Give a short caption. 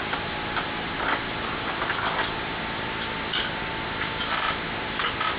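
Hard disk drive ticking and clicking at irregular intervals as its heads seek.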